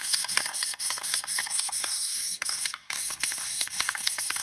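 Paint spraying: a steady hiss of spray with many small ticks in it. It breaks off briefly about three seconds in, then resumes.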